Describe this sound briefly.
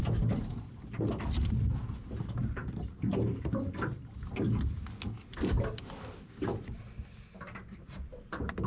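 Irregular knocks, clatter and scraping from handling a collapsible wire crab pot and live mud crabs on the floor of an aluminium dinghy.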